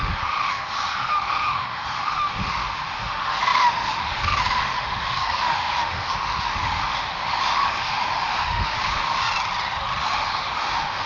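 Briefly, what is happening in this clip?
A flock of geese honking, many calls overlapping without a break.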